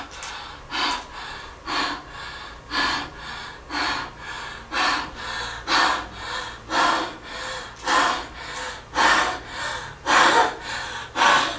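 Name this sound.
breathing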